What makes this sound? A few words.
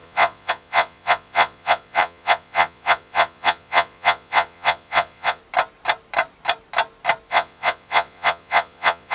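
clock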